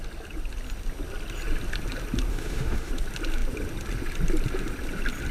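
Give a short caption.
Underwater sound through a GoPro Hero3+ in its waterproof housing as it moves through shallow water: a low, muffled water rumble with faint scattered clicks and crackles.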